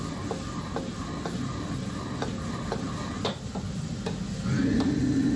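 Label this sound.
wok stir-fry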